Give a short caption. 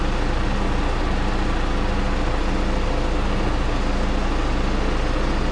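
Tractor diesel engine running steadily.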